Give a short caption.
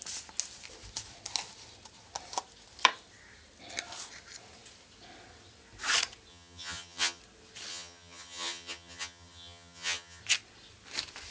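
Scattered small clicks, taps and scratchy rustles of painting by hand: a brush working paint onto rough, fibrous paper and plastic paint jars and lids being picked up and set down.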